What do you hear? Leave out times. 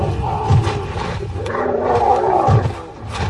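Lions growling and snarling in a clash between rival prides, in several rough outbursts.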